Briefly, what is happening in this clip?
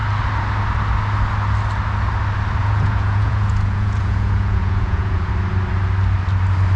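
Steady low hum of a car.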